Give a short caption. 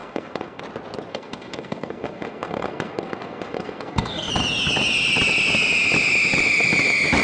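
Valencian fireworks display.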